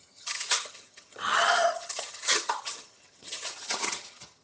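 Black plastic wrapping being cut and torn off a glass cider bottle, crinkling and tearing in several separate rustling bursts.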